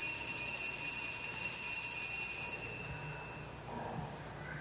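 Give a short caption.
Altar bells rung at the elevation of the chalice, marking the consecration of the wine.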